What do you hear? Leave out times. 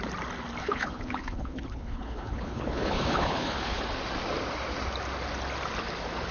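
Steady rushing, water-like ambience with a low hum underneath.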